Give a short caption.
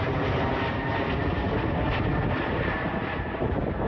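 Alaska Airlines Boeing 737 jet departing overhead.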